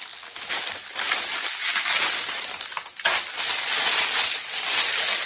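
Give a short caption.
Crinkling and rustling of a delivery package as it is unwrapped by hand.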